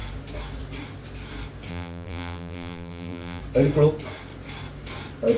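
A wooden spatula stirs and scrapes dry-roasting seeds around a nonstick frying pan, a steady rustling scrape. A short bit of voice comes about four seconds in and again near the end.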